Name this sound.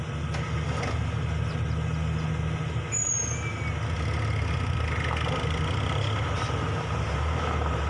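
truck engine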